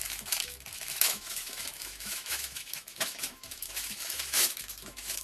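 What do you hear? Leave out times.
Stocking packaging crinkling and rustling as it is opened and a green-and-white striped stocking is pulled out, with a few sharper crackles.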